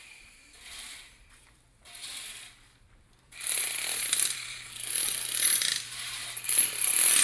Shífēn St, Pingxi District, New Taipei City - Through the town's streets